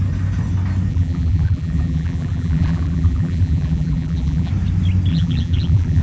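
Rice combine harvester's diesel engine running with a steady low drone.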